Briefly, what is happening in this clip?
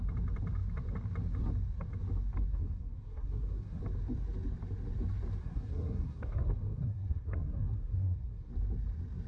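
Wind rumbling on the microphone of a catamaran under sail, with water rushing past the hulls.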